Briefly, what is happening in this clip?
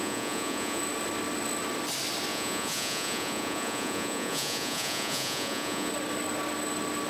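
Flying cutoff saw on a tube mill, with carbide-tipped blades making an orbital cut, running steadily with a constant hum and a high whine.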